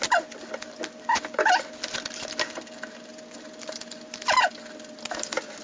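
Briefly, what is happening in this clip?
Eating sounds from someone chewing a burrito: wet chewing and mouth clicks in irregular bursts.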